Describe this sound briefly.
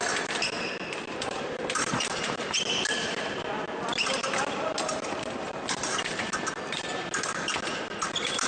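Fencers' footwork on the piste: shoe soles squeaking briefly several times, with many sharp taps and knocks of feet advancing and retreating.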